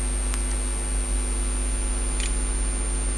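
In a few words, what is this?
mains hum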